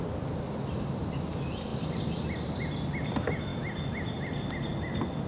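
Swamp birdsong over a steady low background noise: a quick run of high notes, then a short note repeated about three times a second. A single light knock comes about three seconds in.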